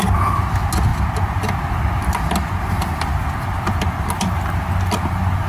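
Scattered small metallic clicks and ticks, roughly one a second, as a hose clamp on an intake tube is tightened with a small socket screwdriver, over a low steady hum.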